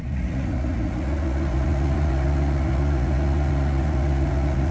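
Tractor engine speeding up over the first second, then running steadily at the higher speed while the front loader lifts the sawmill head on straps.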